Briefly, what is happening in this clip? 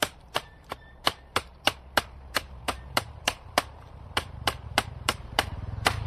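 Knife chopping into a piece of firewood.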